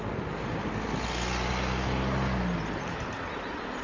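A motor vehicle passing close by over steady road traffic noise. Its low engine hum swells about a second in and stops about three seconds in.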